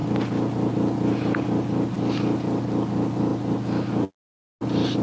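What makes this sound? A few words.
hum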